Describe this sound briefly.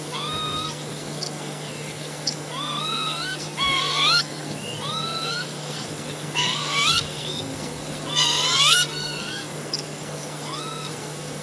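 Northern lapwings calling.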